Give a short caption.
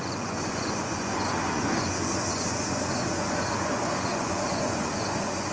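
Steady hum of distant town traffic.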